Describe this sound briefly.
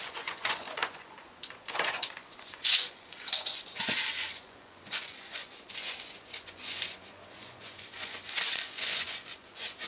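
Ordinary hand saw cutting through a block of expanded polystyrene foam.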